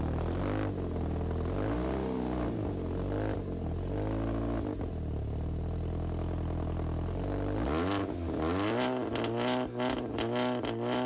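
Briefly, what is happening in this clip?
Exhaust of a VW Golf GTI Performance's turbocharged 2.0-litre four-cylinder, heard at the tailpipe while the parked car is revved again and again in short blips, falling back to idle between them.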